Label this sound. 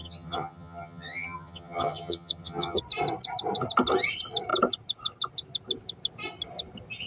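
cockatiel chick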